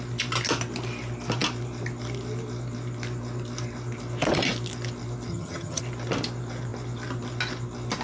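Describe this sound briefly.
A knife prying and knocking at oyster shells on a cutting board, mixed with a spoon clinking on a plate: about a dozen sharp clicks and knocks at irregular intervals.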